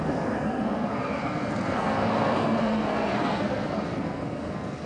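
Steady rush of wind over the microphone as harnessed riders swing through the air on a skycoaster-style swing ride. A faint drawn-out tone sits underneath, strongest about two to three seconds in.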